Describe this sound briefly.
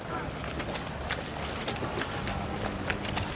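Choppy lagoon water slapping and splashing against moored gondolas and the stone quay, with wind buffeting the microphone.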